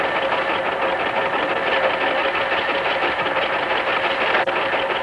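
Engine-driven machinery running steadily, with a fast, even clatter over a steady hum.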